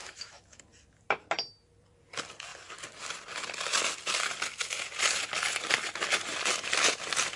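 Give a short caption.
Paper towel crinkling and tearing as dried madder lake pigment is peeled and crumbled off it, a dense crackle of fine clicks.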